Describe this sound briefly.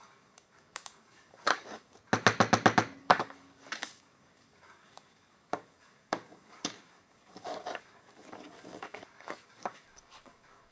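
Handling sounds of a cast brass belt buckle and a leather belt being fitted together by hand: scattered small clicks, taps and rubs.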